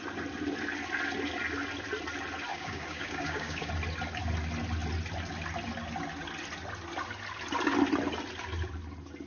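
Flush toilet flushing with full force: water rushes and swirls down the bowl, with a louder surge about seven and a half seconds in as the bowl empties, then fading. It is a normal, strong flush now that the clogged jet hole at the bottom of the bowl has been cleared.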